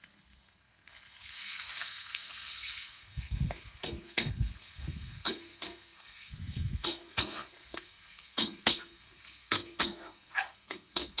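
Wet garlic paste frying in hot mustard oil in a metal kadai: a loud sizzle starting about a second in and lasting about two seconds. After that a metal spatula stirs and scrapes around the pan, making sharp clinks and scrapes about every half second, with a few low thumps.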